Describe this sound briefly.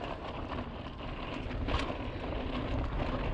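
Hardtail mountain bike ridden over bare slickrock, heard close up: a steady rush of wind and tyre noise with a low rumble, and the bike clattering over the rock.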